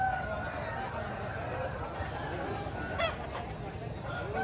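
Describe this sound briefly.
Gamecock roosters crowing at intervals over the steady hubbub of a crowded market.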